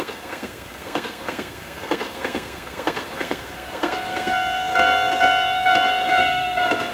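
Recorded train sound: wheels clattering in a quick rhythm over the rail joints, growing louder, then a long steady horn from about four seconds in that dips slightly in pitch as it ends.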